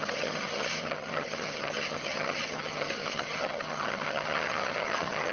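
Motorboat under way at sea: a steady rushing noise of engine, wind and water, with no change in level.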